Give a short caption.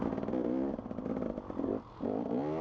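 Enduro motorcycle engine heard from on the bike, revving hard and easing off over and over, its pitch climbing through each gear and falling as the throttle closes.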